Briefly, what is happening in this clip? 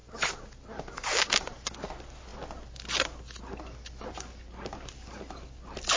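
Plastic medical packaging and IV tubing crinkling and rustling in several short bursts as IV supplies are handled.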